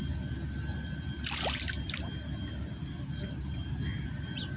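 Shallow sea water lapping and sloshing at the shoreline over a steady low rumble, with one brief sharp noise about one and a half seconds in.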